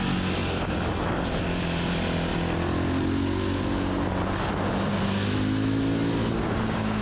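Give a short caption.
Fantic Caballero 500 scrambler's single-cylinder engine running under way, its pitch repeatedly climbing as the throttle opens and dropping back as it closes.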